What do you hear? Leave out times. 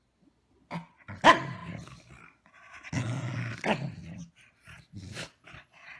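A corgi growling in bouts.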